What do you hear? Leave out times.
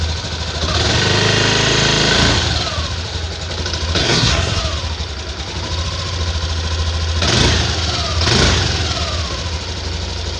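Yamaha Aerox 155 scooter's single-cylinder four-stroke engine idling at the exhaust, revved several times.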